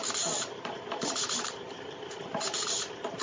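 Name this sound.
drill press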